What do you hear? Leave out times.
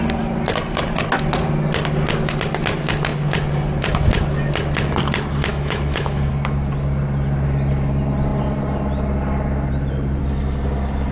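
Paintball markers firing.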